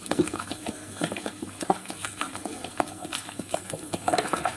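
Carbonated tan, a salted fermented-milk drink, poured from a plastic bottle into a steel pot of chopped vegetables, with a steady run of small fizzing crackles and splashes.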